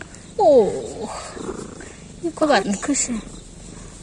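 Orange tabby cat purring softly while being scratched on the head and under the chin, with a woman's drawn-out "oh" falling in pitch about half a second in.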